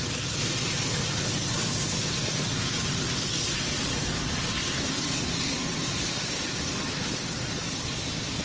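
Freight train rumbling past, a steady low rumble that slowly fades, with faint recurring clatter.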